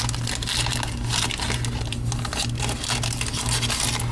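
A foil trading-card pack wrapper being torn open and crumpled in the hands: a run of irregular crinkles and crackles.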